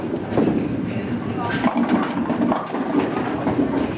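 Bowling ball rolling down a lane toward the pins, heard over the general noise of a bowling alley with people talking.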